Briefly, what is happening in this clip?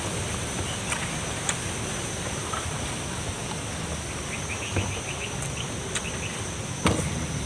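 Steady high drone of insects, with scattered short clicks of chewing and handling raw vegetables.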